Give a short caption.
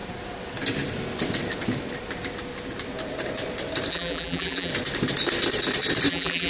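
Rapid light clinking of glass as the titration beaker, with the electrodes standing in it, is swirled to mix the solution.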